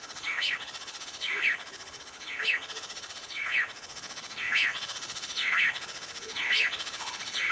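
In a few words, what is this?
animal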